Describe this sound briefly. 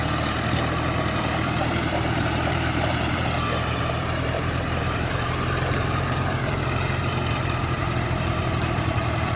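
Engine of a small tracked crawler carrier loaded with sacks of rice, running steadily as it drives through mud, growing louder as it comes closer.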